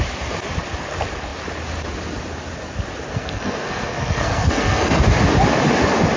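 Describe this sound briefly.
Sea surf washing in shallow water, with wind rumbling on the microphone.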